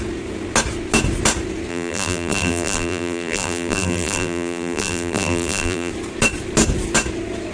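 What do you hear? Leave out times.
Hand hammer forging a red-hot steel blade on a railway-rail anvil.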